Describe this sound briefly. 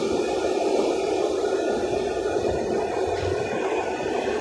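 Steady running noise of a Santiago Metro AS-02 train heard from inside the carriage: an even rumble of wheels on rail and running gear with no distinct events.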